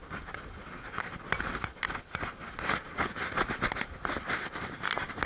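Irregular clicks, knocks and scrapes, several a second, from a German Shepherd walking over a stony path, picked up close by a camera strapped to its head. A sharper knock comes about a second in, and a cluster of them near the end.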